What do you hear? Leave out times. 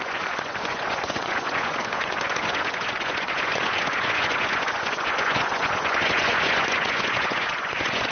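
Wind rushing over a camera mounted under the wing of a single-engine Piper Cherokee, with the airplane's engine and rolling noise underneath.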